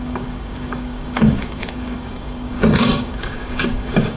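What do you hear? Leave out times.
Small metallic clicks and taps from a vise-mounted watchmaker's tool being handled with gloved fingers: about six separate knocks.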